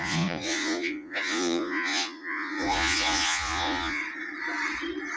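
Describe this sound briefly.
Wooden spatula stirring a thin, watery masala gravy in a clay pot, with irregular wet sloshing and scraping. The ground masala has just been thinned with water.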